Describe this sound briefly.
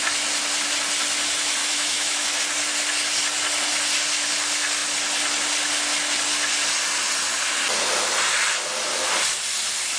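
Steady rushing hiss of air driving a home-built Lego vacuum piston engine.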